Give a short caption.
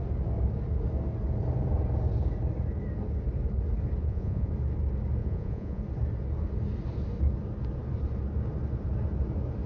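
Steady low rumble inside an electric passenger train.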